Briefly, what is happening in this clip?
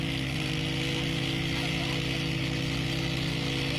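The engines of an MTZ-80 tractor and a Volkswagen Touareg running hard under heavy load as they pull against each other in a tug of war. The tractor's wheels spin in the dirt.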